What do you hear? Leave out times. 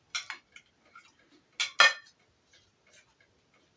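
Knife and fork clicking and scraping against china plates while eating, in scattered irregular clicks.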